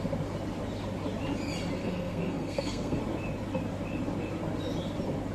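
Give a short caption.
Aquarium water running with a steady pump hum, and small birds chirping in short, repeated high notes over it.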